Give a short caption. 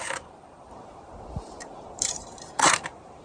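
Soil and small stones scraping and trickling in a red plastic scoop and over the hand as a prospector sifts dug dirt to find a small gold nugget. It comes in short, irregular scrapes.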